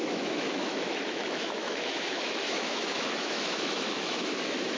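Shallow surf washing in over wet sand and around the legs and sand flea rake, a steady rush of foaming water.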